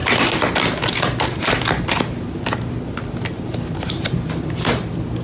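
A deck of tarot cards being shuffled by hand: a dense run of quick papery clicks for about two seconds, then a few scattered taps and one sharper click near the end.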